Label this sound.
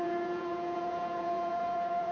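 single facer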